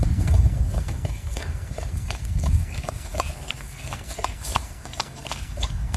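Two dogs, a husky and a malamute, eating off a bowl and a plate: quick wet clicks of licking and chewing, several a second, with the odd knock of the dish on the wooden table.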